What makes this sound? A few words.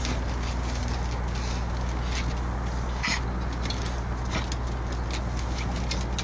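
background hum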